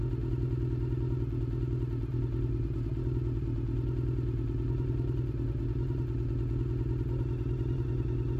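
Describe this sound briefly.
Suzuki Impulse scooter's single-cylinder four-stroke engine idling steadily at an even pitch, with no revving.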